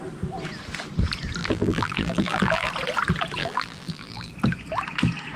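Small knocks, clicks and water sounds from a fishing kayak as the angler handles his rod and shifts in the seat, most of them in the first half, with two sharper knocks near the end.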